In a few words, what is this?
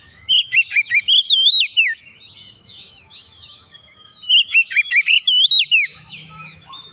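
magpie-robin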